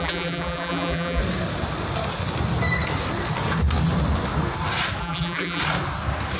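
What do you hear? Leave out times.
Cheesy corn sizzling on a hot griddle, a steady hiss.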